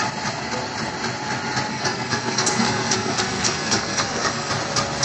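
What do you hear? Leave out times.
Diesel locomotive and passenger coaches passing at speed.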